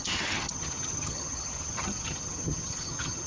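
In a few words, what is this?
towel wiping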